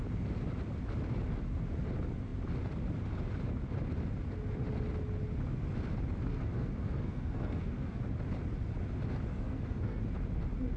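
Wind buffeting the microphone of a camera moving along a street, heard as a steady low rumble. A brief faint tone comes in about halfway through.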